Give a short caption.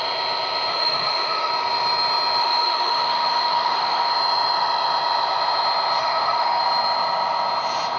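The sound decoder of an OO gauge Bachmann Class 66 model plays a recorded Class 66 diesel engine through small onboard speakers as the model runs.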